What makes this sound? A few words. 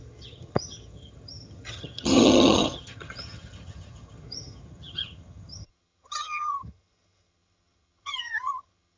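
cat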